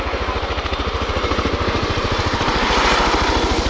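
RAF Chinook twin-rotor helicopter passing low, its two rotors beating out a rapid, even blade slap that grows louder as it comes closer. A faint high whine joins in near the end.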